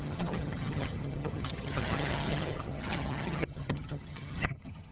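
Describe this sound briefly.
Sea water splashing and rushing around a GoPro held at water level on a kayak in rough, breaking waves, with wind buffeting the microphone.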